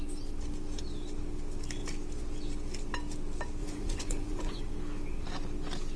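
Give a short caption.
Cooked turkey bacon torn by hand into pieces, with small irregular cracks and crackles as the crisp slices break apart. A steady low hum runs underneath.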